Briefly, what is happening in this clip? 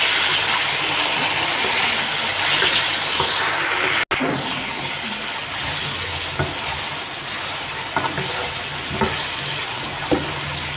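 Marinated chicken pieces sizzling as they fry in oil in a karahi, stirred with a wooden spatula.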